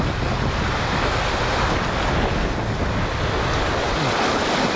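Wind buffeting the microphone over the steady wash of waves on the shore.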